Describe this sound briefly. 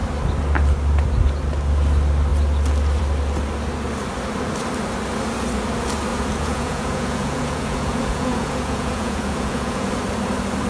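Honeybee swarm buzzing steadily as the bees cluster on and walk into a cardboard swarm box.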